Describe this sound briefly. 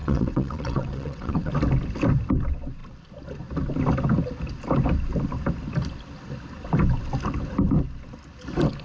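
Paddling a kayak down a river: irregular paddle splashes and knocks and water rushing past the plastic hull, over a low rumble of wind on the microphone.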